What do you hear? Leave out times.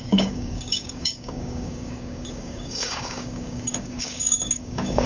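Metal hand tools clinking and clanking on a truck diesel engine's cylinder head as it is worked on with a spanner.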